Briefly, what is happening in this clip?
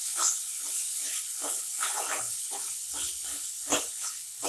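A spatula stirring and scraping an onion-tomato masala around a non-stick kadhai, in quick repeated strokes over a steady sizzle, as the masala fries until the tomatoes soften.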